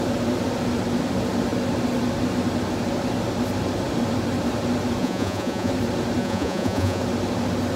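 Steady room hum and hiss, with a low droning note that holds unchanged throughout.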